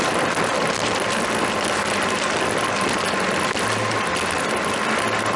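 Fat-tire electric bike riding fast on a dirt road: a steady rush of wind over the camera microphone and tyre noise on the gravel, with a faint steady whine.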